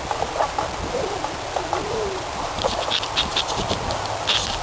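Handling noise on a small camera's microphone while it is carried across grass: faint soft bumps at first, then from about three seconds in a run of sharp crackling rustles and clicks as the camera is gripped and its lens covered.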